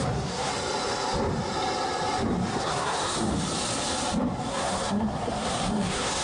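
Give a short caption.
BR Standard Class 5MT two-cylinder steam locomotive working hard under load, its exhaust beats quickening as it gathers speed, with steam hissing.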